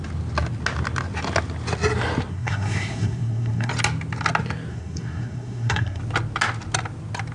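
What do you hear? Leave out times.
Irregular small clicks and light plastic rattles of hands handling a portable CD player, with a low hum that comes and goes underneath.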